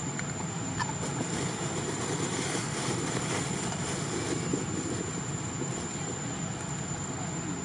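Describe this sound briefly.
Steady outdoor background noise, an even hiss with a continuous high-pitched whine over it and a few faint ticks.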